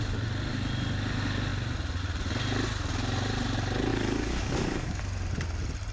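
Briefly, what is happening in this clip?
AJP PR7 adventure motorcycle's single-cylinder engine running at a steady, low pitch while the bike is ridden along a rough gravel track, heard from a camera mounted on the bike.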